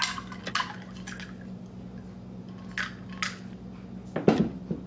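Ice cubes and glassware clinking as iced agua fresca is poured from a glass pitcher into a glass: a few light separate clicks, then a louder cluster of knocks about four and a half seconds in.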